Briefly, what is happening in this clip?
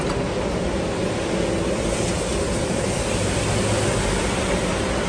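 MBTA Red Line subway train running on the rails.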